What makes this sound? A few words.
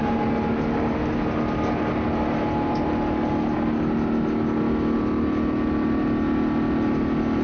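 jet engine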